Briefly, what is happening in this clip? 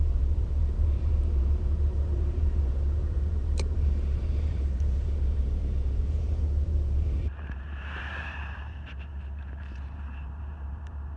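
Wind buffeting the camera microphone outdoors, a steady low rumble.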